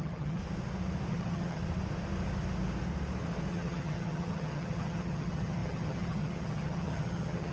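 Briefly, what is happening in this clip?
Go-kart engines idling together on the grid, a steady low rumble.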